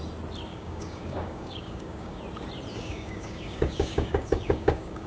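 A quick run of about eight knocks on a house's front door, starting about three and a half seconds in and lasting just over a second. Birds chirp in the background throughout.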